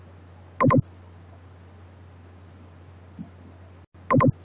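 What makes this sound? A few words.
buzz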